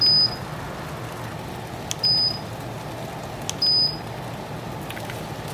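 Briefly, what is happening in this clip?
BREEZE solar air circulation fan running with a steady soft whoosh and low hum.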